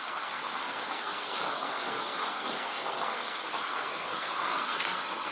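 Forest ambience: a steady hiss, with a high, thin, rapidly pulsed trill that starts about one and a half seconds in, lasts about three seconds and falls slightly in pitch. A sharp click comes near the end.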